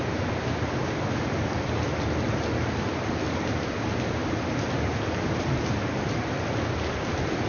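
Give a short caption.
Steady rain falling, an even hiss throughout.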